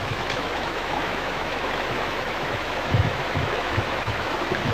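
Fast-flowing stream: a steady rush of water running along its bank.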